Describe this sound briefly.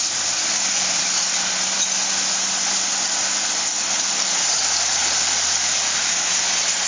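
Nissan Patrol 4x4 engines working under load while one Patrol tows another out of muddy water on a strap, with water churning and splashing around the turning wheels.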